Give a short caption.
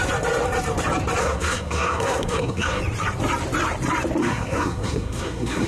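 A cow being milked by hand.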